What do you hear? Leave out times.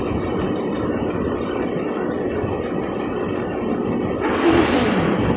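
Combine harvester with a sunflower header running as it harvests sunflowers, a steady engine and machinery drone.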